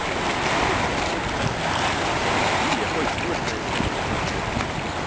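Steady rushing of wind on the microphone mixed with the wash of river water.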